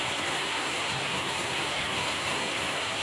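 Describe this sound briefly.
Steady rain falling on a puddle, wet ground and foliage: an even hiss with scattered sharper drop ticks.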